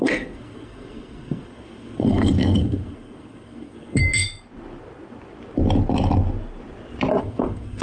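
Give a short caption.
Scattered knocks and clinks of ingredients, a bowl and a plastic blade top being set into a small plastic blender jar.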